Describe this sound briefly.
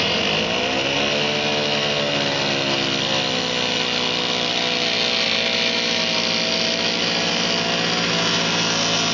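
Square-body Chevrolet pickup's engine working hard under load as it drags a weight-transfer sled.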